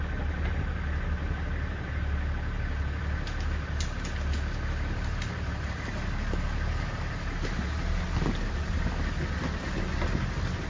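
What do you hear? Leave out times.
4x4 off-road vehicle's engine running at low speed, a steady deep rumble, with occasional knocks and clunks from the vehicle crawling over rough trail.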